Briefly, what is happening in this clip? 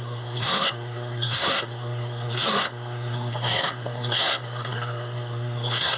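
Industrial Singer straight-stitch sewing machine hemming fabric.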